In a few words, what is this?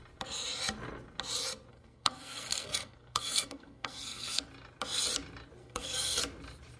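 draw knife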